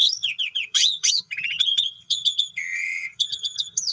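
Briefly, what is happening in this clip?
Asian pied starling singing at length: a fast, varied run of whistles, chirps and harsh rattling notes.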